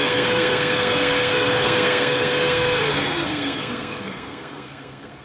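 Upright bagless vacuum cleaner's motor running with a steady whine. About two and a half seconds in it is switched off and winds down, the whine falling in pitch and fading away.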